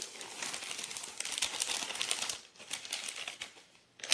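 A paper bag of powdered sugar crinkling and rustling as the whole two-pound bag is emptied into a stand mixer bowl in one go. The rustling drops away briefly near the end, then comes back louder.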